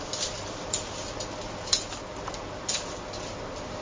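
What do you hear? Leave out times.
Scissors snipping through tough, dry lemongrass stalks and leaves on a plastic cutting board.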